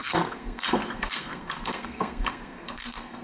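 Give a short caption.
Hand socket ratchet clicking in quick runs of short strokes as bolts at a dirt bike's handlebars are tightened.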